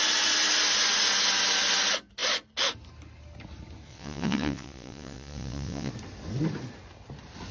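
Cordless drill driving a screw into a wooden frame, running steadily for about two seconds and then cutting off. After a pause, quieter handling with two short rising-and-falling whining sounds, the first of them the loudest moment.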